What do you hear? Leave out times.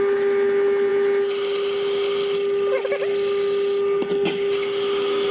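Metal lathe running with a steady hum while a large twist drill cuts a deep hole into a metal bar held in the chuck.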